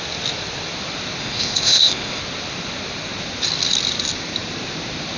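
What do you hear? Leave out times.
Via ferrata carabiners clinking and scraping along the steel safety cable in irregular short bursts, over a steady background hiss.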